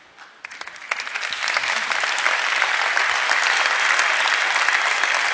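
Large audience applauding: a few scattered claps at first, swelling into full, sustained applause by about one and a half seconds in.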